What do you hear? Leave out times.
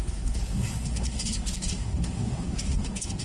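Felt-tip marker strokes scratching on drawing paper in short, irregular bursts, with a few soft knocks.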